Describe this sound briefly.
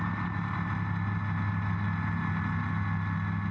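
Rans S-7S's Rotax 912 flat-four engine and propeller running at high power for the takeoff from a grass strip.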